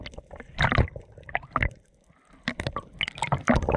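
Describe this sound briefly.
Underwater gurgling and sloshing in irregular bursts, with scattered sharp clicks and knocks, as a speared moray eel thrashes on the spear shaft.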